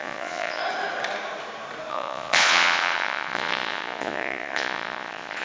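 Ball hockey sticks and ball knocking on a hardwood gym floor, with players' shouts, all echoing in the hall. A loud sharp impact comes about two and a half seconds in and rings on, followed by a few lighter knocks.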